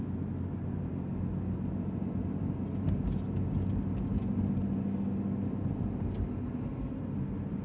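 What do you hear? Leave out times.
Steady road noise of a car driving at highway speed, heard from inside the cabin: a low engine and tyre drone.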